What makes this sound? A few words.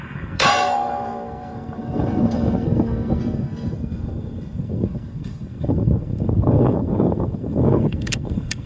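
rifle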